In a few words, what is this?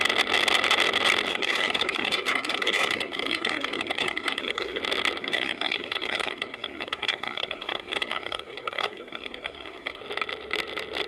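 boat engine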